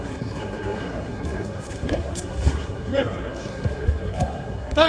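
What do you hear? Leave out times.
Men shouting short calls during a judo bout.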